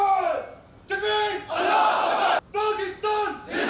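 Sailors giving ceremonial cheers: long held shouted calls are answered by a loud group shout in unison, twice, the second answer coming as arms are raised.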